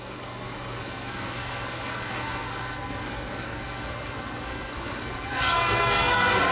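A train running with a steady rumble that fades in at the start, then its horn blowing a sustained chord from about five and a half seconds in, growing louder.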